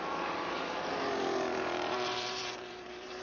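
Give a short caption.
Several classic racing motorcycles passing one after another through a set of bends, their engine notes overlapping and repeatedly rising and falling in pitch as the riders rev up and back off.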